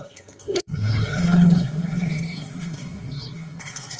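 Birds chirping over a loud, low, steady rumble. The rumble is loudest about one and a half seconds in and eases afterwards. The sound cuts out briefly just before a second in.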